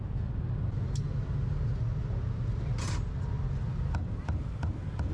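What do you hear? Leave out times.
Cleaver chopping grilled meat on a thick round wooden chopping block.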